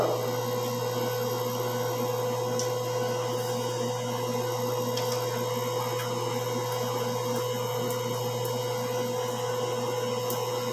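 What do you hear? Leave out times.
Steady machine hum, such as a fan or air-conditioning unit running, with a constant mid-pitched tone over a low drone.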